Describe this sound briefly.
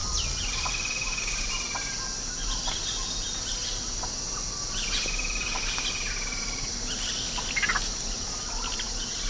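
Tropical rainforest ambience: a steady high-pitched insect buzz throughout.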